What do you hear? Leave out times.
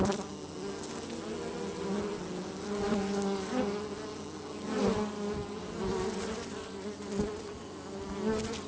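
Feral honey bees buzzing at their nest entrance in a pine tree hollow, with single bees droning loudly as they fly close past.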